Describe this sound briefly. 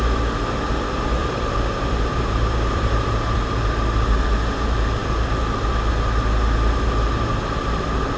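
Cessna 172's piston engine and propeller droning steadily on approach to land.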